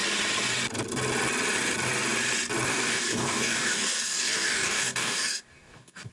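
Turning tool cutting into a spinning catalpa wood blank on a lathe: a loud, steady shearing hiss with a few brief breaks as the tool lifts. It stops suddenly about a second before the end when the tool is withdrawn.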